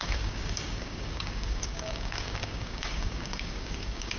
Sound effects > Natural elements and explosions
dripping rain hitting leaves 2
Dripping rain in forest hitting leaves. Sounds like a fire. Location: Poland Time: November 2025 Recorder: Zoom H6 - SGH-6 Shotgun Mic Capsule
ambience, autumn, dripping, drumming, fire, forest, leaves, rain, rustle